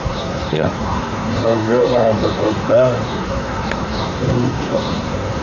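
A swarm of honey bees in flight, buzzing as a steady hum while the airborne swarm mills around a tree looking for a place to settle. A faint voice is heard briefly about one and a half seconds in.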